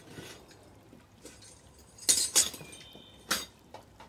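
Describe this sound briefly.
Steel crucible lifting tongs clinking and clanking as they are handled and set down.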